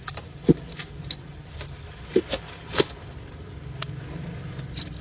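Screwdriver twisting steel tie wire tight around a PVC pipe: faint scraping with three sharper clicks of wire and metal against the plastic.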